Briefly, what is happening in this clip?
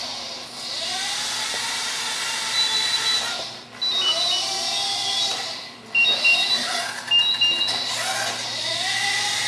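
Small robot rover's electric drive motors whining as it drives, the pitch rising and falling as it speeds up, turns and slows.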